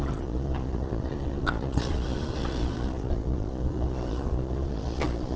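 Steady low rumble with a faint low hum underneath, and a couple of faint light clicks.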